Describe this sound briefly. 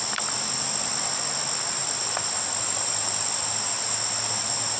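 Steady, high-pitched chorus of trilling insects in a summer field.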